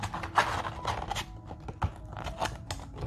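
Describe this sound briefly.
A stiff sheet of sandpaper being handled and bent in the hands, its paper rustling and scraping in short bursts.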